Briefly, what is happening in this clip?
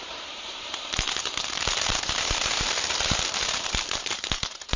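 Small category F1 firework volcanoes (ground fountains) hissing steadily as they spray sparks.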